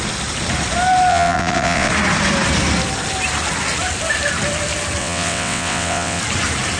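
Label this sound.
roller coaster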